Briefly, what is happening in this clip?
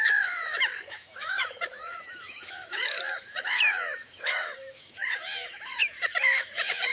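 A large flock of wild geese calling, many honking voices overlapping in a dense chorus.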